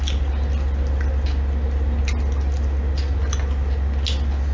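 A steady low hum with a handful of faint, irregularly spaced soft clicks.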